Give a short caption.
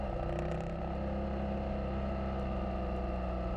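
Suzuki DR650's single-cylinder four-stroke engine running under way on a dirt trail.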